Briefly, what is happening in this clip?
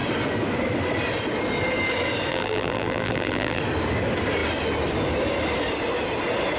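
Double-stack intermodal freight train rolling past close by. The steel wheels give a steady rumble on the rail, with a clatter that repeats at a steady beat as the cars' wheelsets go by.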